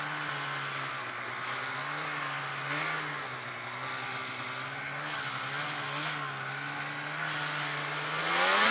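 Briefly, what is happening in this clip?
Snowmobile engine running at a steady pitch, with several small dips and rises in revs.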